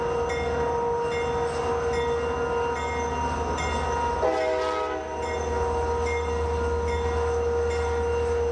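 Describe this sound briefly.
Norfolk Southern EMD SD40-2 diesel locomotive's multi-note air horn, held in long steady blasts as the train approaches.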